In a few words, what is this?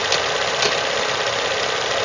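whir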